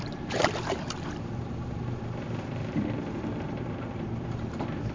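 A small lingcod splashing briefly at the water's surface beside a boat, about half a second in, followed by lighter water sounds as a hand reaches in to grab it. A steady low hum from the boat's engine runs underneath.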